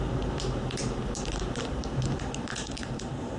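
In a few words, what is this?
plastic bag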